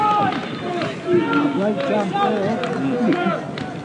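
Voices of players and spectators calling out across an open football pitch, several overlapping and fainter than a close voice.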